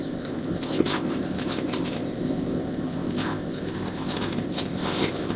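Clear plastic disposable gloves and the thin plastic bag around a rotisserie chicken crinkling and rustling softly in scattered light crackles as gloved hands pull the chicken apart.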